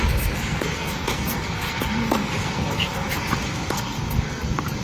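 Tennis rally on a hard court: sharp pops of rackets striking the ball and the ball bouncing, several spread over a few seconds, the loudest about two seconds in, over steady low background noise.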